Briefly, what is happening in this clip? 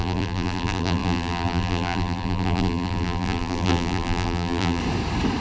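Cattle leaping from a livestock barge into river water, splashing as they land and swim, over a steady low rumble.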